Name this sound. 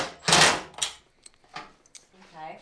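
cordless drill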